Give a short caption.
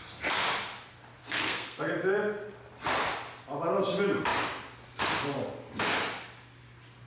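An irregular series of sharp slaps and thuds of hand strikes landing on tensed bodies in karate gi during Uechi-ryu Sanchin: the master's shime testing, hitting the students to check the strength of their stance.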